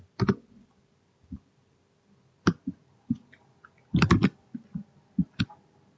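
Computer keyboard keystrokes: irregular single clicks with pauses, and a quick run of several keys about two-thirds of the way through.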